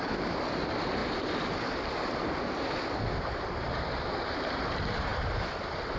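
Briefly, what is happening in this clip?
Whitewater rapids rushing and churning steadily around a kayak, heard close up, with wind buffeting the action camera's microphone.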